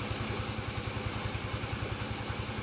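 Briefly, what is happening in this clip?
Band sawmill running steadily: a constant machine drone with fine even pulsing and a high steady whine.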